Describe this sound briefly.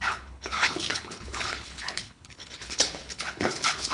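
A small dog panting as it pushes a ball around a hard floor, with scattered knocks and scrapes throughout.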